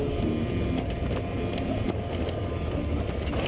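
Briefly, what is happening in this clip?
Honda GoldWing GL1500 flat-six motorcycle engine running at low speed on a gravel track, with the tyres rolling over loose gravel and wind buffeting the helmet-mounted microphone.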